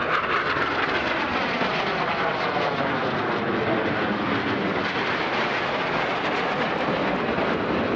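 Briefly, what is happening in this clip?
Jet engines of the Frecce Tricolori's Aermacchi MB-339 trainers, Rolls-Royce Viper turbojets, loud and continuous as the formation passes overhead and splits apart in the bomb-burst opening. The noise has a swirling, wavering tone, with sweeps rising and falling through it as the jets spread out.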